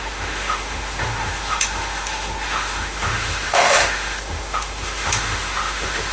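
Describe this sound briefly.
Diced bacon sizzling gently in a stainless steel stockpot with a little added fat and butter.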